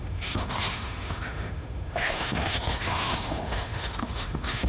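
Pages of a hardcover picture book being handled and turned: soft paper rustles in two spells, with a few light taps.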